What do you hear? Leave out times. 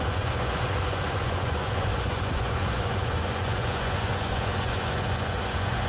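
Bizon combine harvester running steadily while harvesting barley: a continuous engine and machinery drone.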